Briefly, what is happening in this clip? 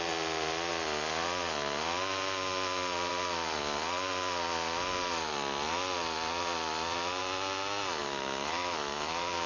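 Chainsaw engine running and revving.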